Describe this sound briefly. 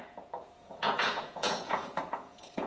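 Clinks, clanks and rubbing knocks of metal parts and hand tools being handled under a Jeep Cherokee XJ's rear suspension. There are a couple of soft knocks early on.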